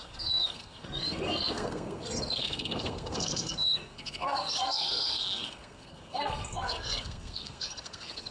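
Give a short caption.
Small songbirds chirping in scattered bursts of rapid high calls.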